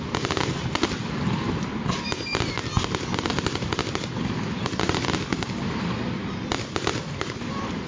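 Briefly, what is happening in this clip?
Aerial fireworks display: a dense run of bangs and crackling shell bursts.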